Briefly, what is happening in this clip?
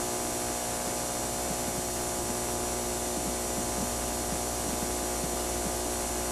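Steady electrical mains hum with a layer of hiss, with no tone or voice.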